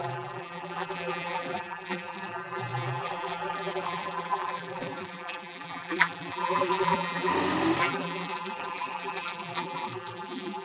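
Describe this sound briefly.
JCB 3DX backhoe loader's diesel engine running steadily while the machine works.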